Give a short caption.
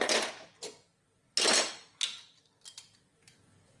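Cooking utensils clattering and clinking as they are put into a kitchen drawer: a quick run of short rattles.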